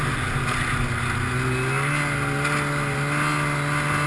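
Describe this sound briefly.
Snowmobile engine running while riding, over a steady hiss.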